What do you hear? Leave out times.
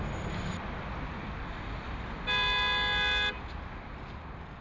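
Steady city street traffic noise.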